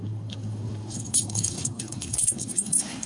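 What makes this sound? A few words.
dog tags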